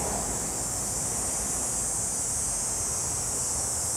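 Steady outdoor ambience: a high, even insect chorus with a faint low rumble underneath.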